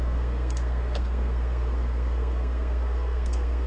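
A few faint, sharp computer keyboard clicks, spaced out as shortcut keys are pressed, over a steady low electrical hum.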